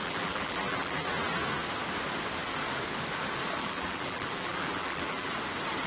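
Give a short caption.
Steady rain falling, a continuous even hiss of many drops with no let-up.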